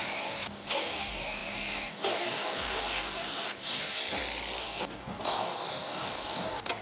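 Cordless ratchet running on bolts of a car's front bumper reinforcement bar, in runs of a second or more broken by about five brief pauses as it unfastens them.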